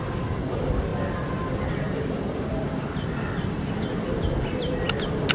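Outdoor ambience: a steady, rapidly pulsing high insect trill over a low rumble. In the second half come a series of short, falling bird chirps, and near the end two sharp clicks.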